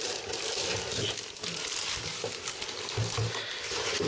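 Cardboard packaging being handled: rustling and scraping as a white cardboard insert is slid and lifted out of a box with a molded paper-pulp tray, with a few soft knocks.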